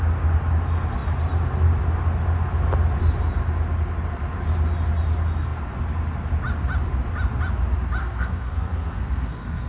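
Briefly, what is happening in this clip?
Crickets chirping in a steady, high, pulsing rhythm.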